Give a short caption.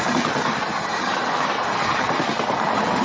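Passenger train coaches passing close at speed: a loud, steady rumble and rattle of steel wheels on the rails, with clickety-clack over the rail joints.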